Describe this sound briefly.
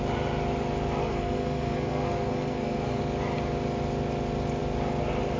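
Aquarium pump running, a steady hum of several fixed tones with a faint wash of moving water over it.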